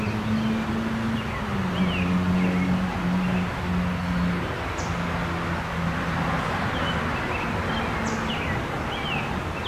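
Outdoor ambience of small birds giving short chirps, more of them in the second half, over a low engine hum that steps down in pitch and fades out about eight seconds in.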